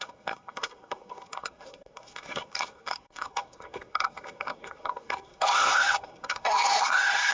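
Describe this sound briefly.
Metal spoon clicking and scraping as soft custard apple pulp is scooped out and dropped with fruit pieces into a plastic blender cup, over a faint steady hum.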